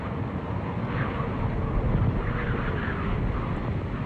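Steady low rumbling outdoor noise, with faint higher chirp-like sounds through the middle.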